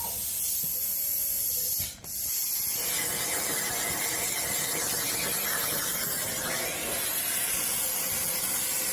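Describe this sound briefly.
CNC plasma torch cutting steel plate.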